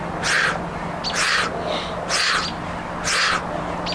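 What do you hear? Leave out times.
A man's forceful breaths during a set of one-legged push-ups.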